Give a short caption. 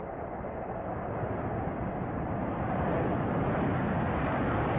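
Boeing 737-200's Pratt & Whitney JT8D turbofan engines at takeoff power as the jet rolls down the runway, lifts off and climbs away.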